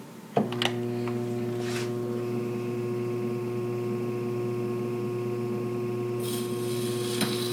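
Click about half a second in as the electric turntable motor of a 1926 Victor VE8-30 Credenza Victrola starts, then a steady mains hum. Near the end the needle meets the 78 rpm record and surface hiss joins the hum.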